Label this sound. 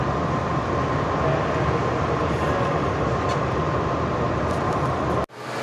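pool hall ambience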